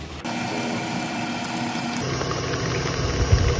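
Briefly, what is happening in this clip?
Stand mixer, a KitchenAid Artisan, running and beating soft-cookie dough in its bowl.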